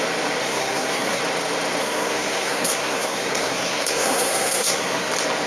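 Steady background hiss with a few faint crackles and ticks from about halfway through, as the backbone strip and its double-sided tape are handled.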